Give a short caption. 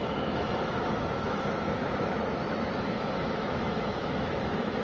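English Electric Lightning's twin Rolls-Royce Avon turbojets running on the ground: a steady jet roar with a high whine.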